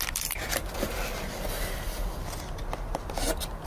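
Handling noise: light clicks and rustles as a paper plate and a paper-and-gummy-block house are moved and re-stacked by hand, a cluster of clicks about half a second in and a few more near the end, over a low steady background hum.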